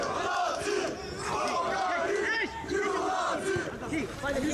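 Several men shouting and calling out over one another, the voices of players and spectators at a minifootball match.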